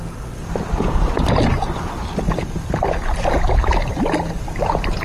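Small knocks and clicks against a plastic fishing kayak as gear is handled, with one sharper knock about one and a half seconds in, over a low rumble.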